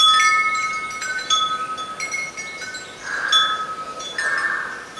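Wind chimes ringing quietly: light metallic strikes every half second to a second, each high tone ringing on after it is struck.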